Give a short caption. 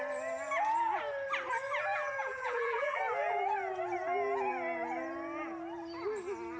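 A pack of grey wolves howling.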